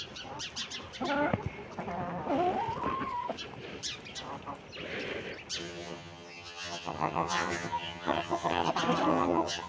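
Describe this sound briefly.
Chickens clucking and calling: an uneven run of short, sharp clucks with a few longer calls among them.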